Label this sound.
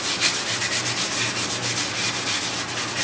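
scouring pad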